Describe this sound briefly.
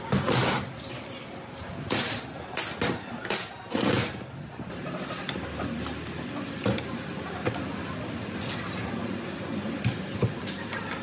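Irregular sharp knocks and clicks of hard objects being handled.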